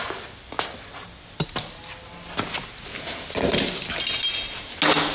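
Steel combination wrenches clinking against one another and the concrete floor. A few light clicks come first, then a ringing jangle about three and a half seconds in, and a sharper metallic clank near the end.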